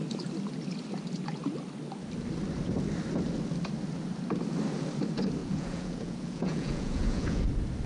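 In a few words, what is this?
ambient noise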